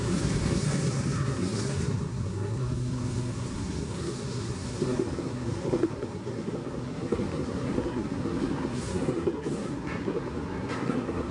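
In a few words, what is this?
freight train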